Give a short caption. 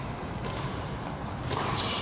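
Badminton rally on a wooden hall floor: a few sharp racket strikes on the shuttlecock and several short, high squeaks of court shoes, echoing in a large sports hall.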